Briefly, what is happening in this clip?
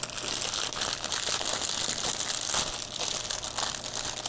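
Clear plastic bag crinkling as hands handle it.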